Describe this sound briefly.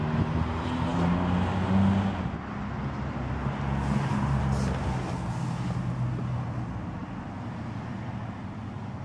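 A car engine running with a low, steady hum.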